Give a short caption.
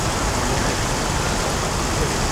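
Running water rushing steadily, with a steady low rumble underneath.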